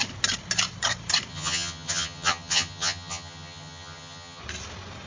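Steel spatula scraping and tapping against a non-stick pan while stirring soaked puffed rice with vegetables, about four strokes a second, stopping about three seconds in. A low steady hum runs underneath.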